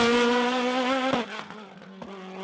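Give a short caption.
Racing car engines, from open sports prototypes and a single-seater, revved hard through quick gear changes as they pass close by. The engine note climbs and drops repeatedly.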